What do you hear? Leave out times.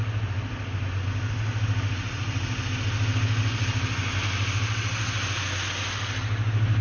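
Hitachi diesel-electric locomotive running as it approaches slowly.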